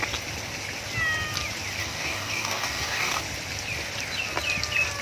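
Short, high animal calls: a falling cry about a second in and a run of several quick chirps near the end, over a steady outdoor hiss. A few soft clicks of eating at a beef leg bone come in between.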